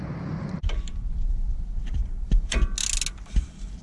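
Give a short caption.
Socket ratchet turning a brake caliper bracket bolt: scattered metal clicks.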